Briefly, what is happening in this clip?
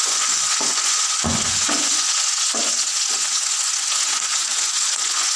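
Sarson ka saag (mustard greens) sizzling as it fries in hot desi ghee with garlic and ginger: a steady frying hiss that slowly eases as the greens go in and are worked through. A spatula scrapes and taps against the nonstick pan now and then as it is stirred.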